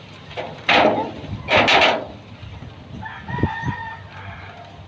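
A rooster crowing, loudest about two seconds in, with a fainter drawn-out call a little later.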